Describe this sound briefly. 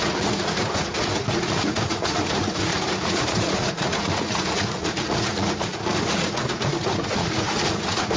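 A wrecked front-loading washing machine running a spin with a brick loaded in its drum. The drum bangs and clatters continuously and rapidly, so far off balance that the machine shakes itself apart.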